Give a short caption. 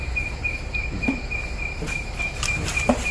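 A cricket chirping steadily in the background, a fast unbroken pulsed trill at one high pitch. A few light clicks and knocks sound over it as the grinder mount on the slide rail is handled.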